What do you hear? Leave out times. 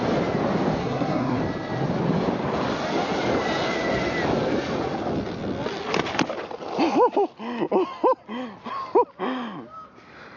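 Steady rush of wind and riding noise on the microphone while the Sur-Ron is ridden.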